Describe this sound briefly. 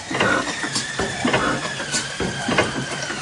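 Blackstone hit-and-miss engine running.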